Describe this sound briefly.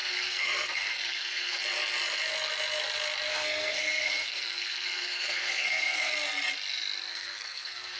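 A handheld electric power tool sanding a boat's rudder.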